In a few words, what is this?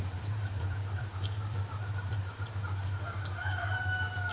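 chicken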